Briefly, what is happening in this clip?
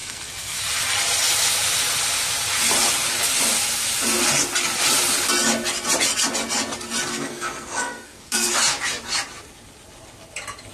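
Chicken and spice masala frying in an iron kadai.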